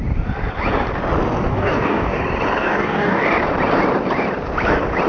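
Axial Yeti RC buggy driving fast over loose gravel, its electric motor whining up and down in pitch with the throttle as the tyres crunch through the stones. Wind buffets the microphone throughout, hardest just after the start.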